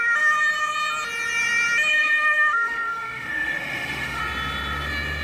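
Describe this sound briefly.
Two-tone sirens of several German police vehicles in a convoy sound together, each alternating between a high and a low note, out of step with one another.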